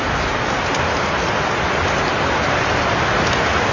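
Steady rain falling, an even hiss of drops with no break.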